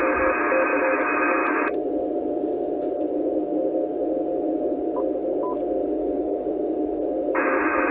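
ICOM IC-746 receiver hissing with a weak Morse code signal keyed faintly under the noise. About two seconds in a narrow CW filter is switched in and the hiss suddenly turns duller and narrower around the Morse tone; near the end the wide filter comes back and the brighter hiss returns. Two short faint beeps come midway.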